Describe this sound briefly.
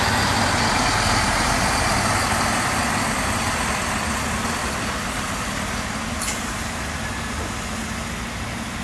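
Siemens Desiro diesel multiple unit pulling away, its engines and running noise fading steadily as it recedes, with a few sharp clicks over it.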